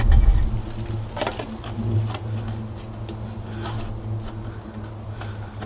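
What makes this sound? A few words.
sheet metal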